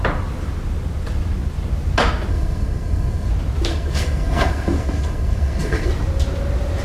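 A few scattered clicks and knocks over a low steady rumble in a quiet room. The sharpest comes about one and a half seconds in. A faint steady tone comes in about five and a half seconds in.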